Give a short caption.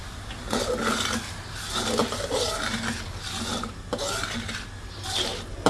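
Long steel spatula stirring and scraping a bubbling garlic sauce in a stainless steel wok, with several sharp clinks where the spatula strikes the wok.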